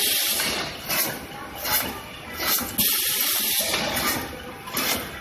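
Toilet paper production line machinery running, a flow-wrap packing machine among it: a loud hissing machine noise that surges over and over, roughly once or twice a second, with each machine cycle.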